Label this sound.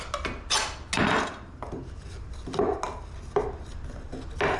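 power saw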